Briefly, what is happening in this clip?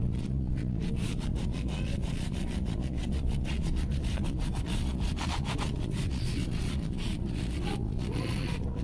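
Pastel crayon rubbing and scratching on notebook paper in many short, quick strokes, quietly.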